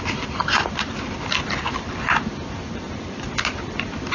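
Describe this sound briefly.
Origami paper crinkling and crackling as fingers press and shape its folds into a bowl.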